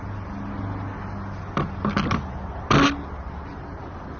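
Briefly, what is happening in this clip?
A handful of short, sharp knocks and clicks over a steady low hum.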